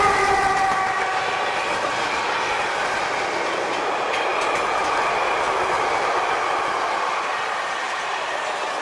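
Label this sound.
freight train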